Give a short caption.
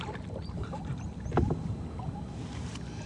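Small boat moving through floodwater: a steady low rush of water.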